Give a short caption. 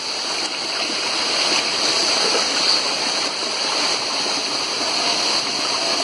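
Steady rushing of a waterfall, an even wash of falling water.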